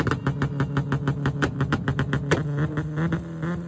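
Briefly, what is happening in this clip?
Modified Honda Civic hatchback's engine held at high revs on a two-step launch limiter, its exhaust crackling and popping rapidly.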